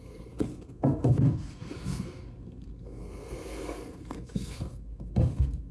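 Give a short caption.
Hardcover books being handled.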